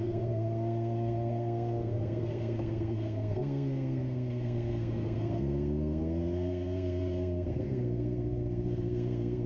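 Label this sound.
motorcycle engine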